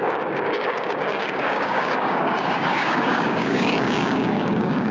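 Airplane flying low past the airfield, its engine noise a loud, steady rush that grows deeper in the second half.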